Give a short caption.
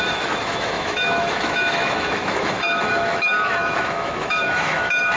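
Narrow-gauge steam train rolling slowly past at close range, with high metal-on-metal squeals that come and go over a steady rumble.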